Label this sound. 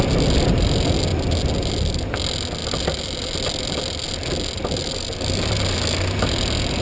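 road rumble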